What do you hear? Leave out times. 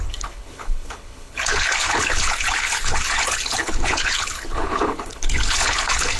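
A hand swishing and stirring water in a plastic basin, mixing a powder into the soak for a rusty spade head.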